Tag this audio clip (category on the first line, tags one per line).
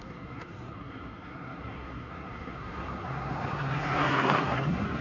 Soundscapes > Urban
Car
CarInTampere
vehicle